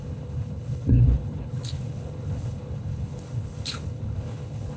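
A person chewing chicken tocino and rice close to the microphone, with a few short wet mouth clicks. One dull low thump about half a second in is the loudest sound.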